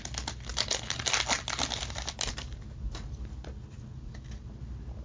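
Foil trading-card booster-pack wrapper crinkling as it is opened and the cards are pulled out. About two and a half seconds in the crinkling stops, leaving a few faint taps as the card stack is handled.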